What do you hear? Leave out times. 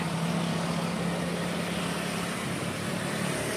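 Passing road traffic: cars and SUVs driving by on a steep winding climb.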